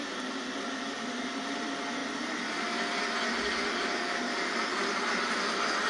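Steady mechanical whirring of a 1/10-scale RC tow truck running, growing slightly louder toward the end.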